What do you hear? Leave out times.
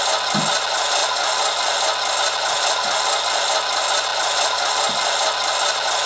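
HO-scale X 5800 railcar model running slowly along the track, its LokSound sound decoder playing a steady diesel railcar engine sound through the model's small speaker over the rattle of its wheels and motor.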